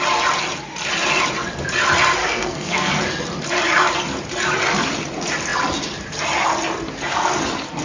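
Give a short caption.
Milk squirting by hand from a cow's teats into a steel pot already part full of frothy milk, in a steady rhythm of short squirts.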